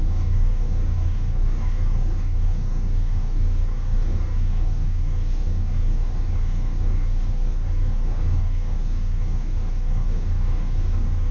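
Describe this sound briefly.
A steady low hum.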